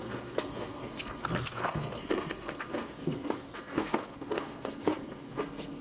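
Close-miked chewing of breaded fried chicken: irregular wet mouth clicks and crunches of the fried crust.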